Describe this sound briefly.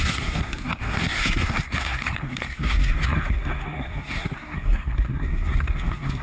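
Wind buffeting an action camera's microphone as a low, gusting rumble, mixed with the hiss and scrape of snow as a snowboarder slides downhill.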